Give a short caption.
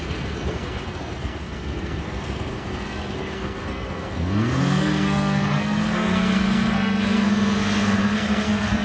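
Vintage two-stroke snowmobiles at a drag-race start: engines running.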